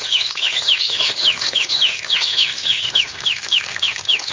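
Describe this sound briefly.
Small songbirds chirping and trilling in quick, dense runs of high calls, including a rapid string of evenly repeated notes, over the steady rush of running water.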